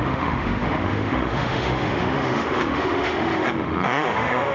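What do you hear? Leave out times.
Motocross dirt bike engine heard close up from the bike it is mounted on, revving up and falling back over and over as the rider works the throttle and gears around the track.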